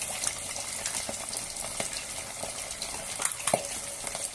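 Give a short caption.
Marinated pork belly on the rib deep-frying in very hot oil: a steady sizzle with many small crackling pops as the skin puffs into pururuca crackling.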